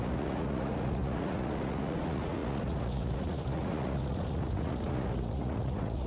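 Strong gusty wind blowing across the nest-cam microphone: a loud, continuous rush that eases slightly about halfway through.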